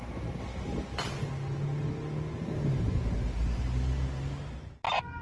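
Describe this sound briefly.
Fire engine's diesel engine rumbling as it pulls away.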